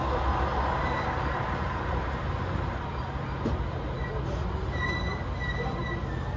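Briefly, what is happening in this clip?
Train moving on rails.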